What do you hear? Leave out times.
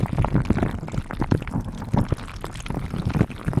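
Hands rubbing and moving right next to the microphone in an ASMR massage: a dense, continuous run of soft, wet-sounding rustles and small crackles.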